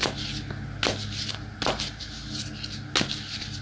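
Tarot deck being shuffled by hand, heard as four faint, sharp card snaps about a second apart over a low steady hum.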